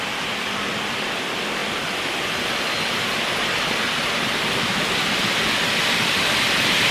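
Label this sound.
model train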